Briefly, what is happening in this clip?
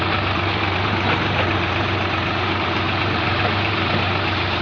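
Swaraj 834 XM tractor's three-cylinder diesel engine running steadily at an even, low speed as the tractor drives along.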